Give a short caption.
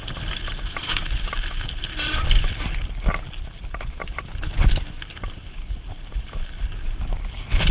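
Mountain bike riding fast down a dirt forest trail: a steady rush of tyres on dirt with wind rumble, broken by several sharp knocks and rattles of the bike over bumps.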